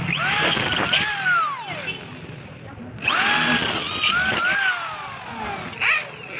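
Electric drill drilling holes through a hollow aluminium door-frame profile. The motor whines up and back down in pitch with each squeeze and release of the trigger. It comes in two long bursts with a pause of about a second between them, then a brief burst near the end.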